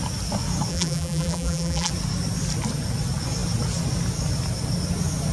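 Outdoor ambience: insects calling in a steady high-pitched drone over a steady low rumble, with a couple of brief sharp clicks about a half and one and a half seconds in.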